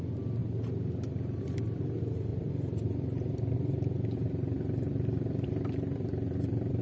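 A small boat engine running steadily at an even idle, with a few faint clicks as the longline is hauled in.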